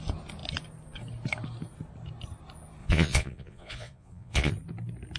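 Kitchen knife chopping blue crabs in half on a wooden cutting board: a run of sharp knocks of the blade going through the shell onto the board, the loudest a pair about two and a half seconds in and another a second later.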